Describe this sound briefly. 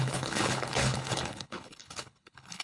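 Shiny metallic gift wrapping crinkling and rustling as it is crumpled and pulled open by hand.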